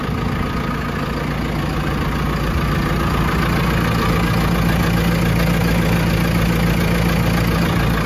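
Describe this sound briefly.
The diesel engine of a 2017 JCB 3CX backhoe loader idling steadily.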